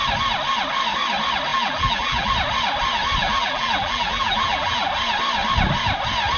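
Starter motor cranking the Isuzu P'up's four-cylinder turbo diesel after 28 years of sitting, its whine rising and falling several times a second as the engine turns over against compression. The engine does not fire.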